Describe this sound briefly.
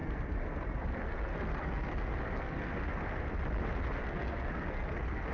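Strong wind buffeting an exposed microphone: a loud, steady, low rumble under a continuous rush.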